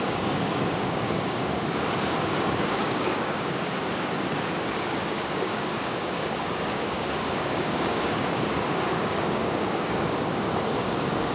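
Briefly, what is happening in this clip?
Mediterranean surf.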